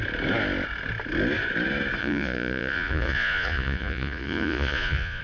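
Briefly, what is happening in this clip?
Dirt bike engine revving up and down again and again.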